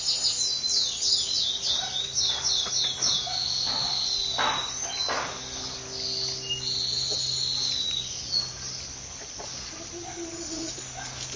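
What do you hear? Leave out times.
Small birds chirping and singing.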